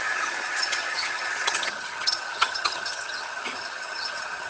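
Cats eating dry kibble from ceramic bowls: faint, irregular crunches and small clicks of pellets against the bowls.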